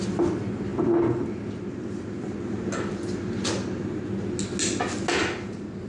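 A few sharp clinks and knocks as flower stems and hands bump against a glass vase on a stone counter, five or so in all, with the last two near the end the sharpest. A steady low hum runs underneath.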